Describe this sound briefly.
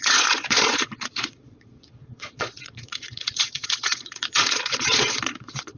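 Trading-card packaging being torn open.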